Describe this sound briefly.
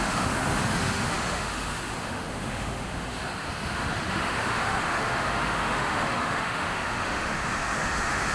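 Sea surf washing onto a sandy beach, a steady rushing hiss that swells and eases, with wind buffeting the microphone.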